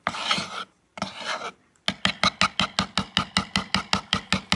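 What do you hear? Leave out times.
Eggs tapped against a wooden bowl and broken open, a scatter of separate knocks and clicks.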